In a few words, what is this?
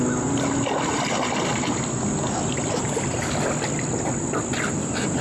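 insects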